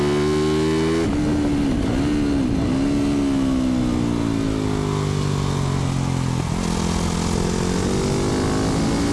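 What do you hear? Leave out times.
TM Racing 450 supermoto's single-cylinder four-stroke engine, heard onboard while lapping a track.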